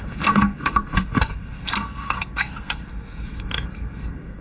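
Irregular metallic clicks and taps, about a dozen, loudest in the first two seconds and then fading: a tool and a loosened spark plug knocking against the motorcycle's cylinder head while the plug is fished out of its spark plug well.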